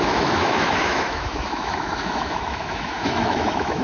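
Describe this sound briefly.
African elephant splashing and wading through water, the water churning and sloshing around its body.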